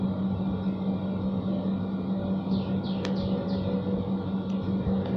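A steady low hum, with a few quick falling bird chirps and a single sharp click about three seconds in.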